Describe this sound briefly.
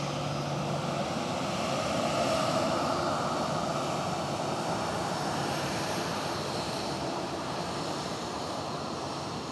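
Southwest Airlines Boeing 737 jet engines as the airliner arrives.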